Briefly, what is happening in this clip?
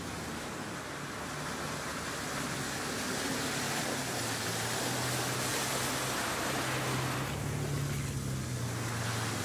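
Off-road 4x4s driving through deep mud and water: engines running under load with water and mud splashing from the tyres.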